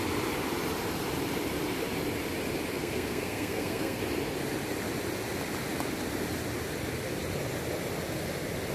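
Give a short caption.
Steady rushing noise.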